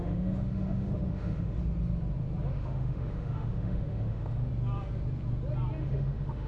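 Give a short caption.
Lamborghini supercar engine running at low revs, a deep steady note that grows louder as the car comes close.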